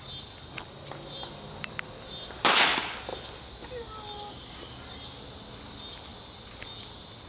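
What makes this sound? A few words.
firework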